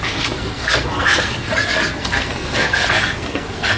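Dry-erase marker writing on paper: short, irregular strokes with a faint squeak.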